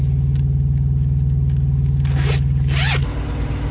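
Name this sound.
zipper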